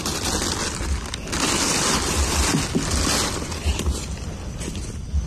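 Dry rustling and crinkling from hands handling things, loudest from about one and a half to three and a half seconds in, then fading.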